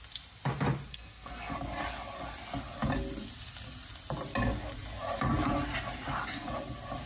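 Garlic and curry powder frying in oil in a non-stick frying pan, sizzling while it is stirred with a wooden spoon. The spoon scrapes the pan and knocks against it a few times, loudest about half a second in and again around four and a half and five and a half seconds in.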